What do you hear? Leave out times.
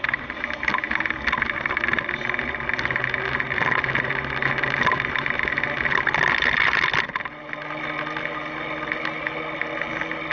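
Rattling and clicking from a bicycle in motion, heard through a camera mounted on the bike.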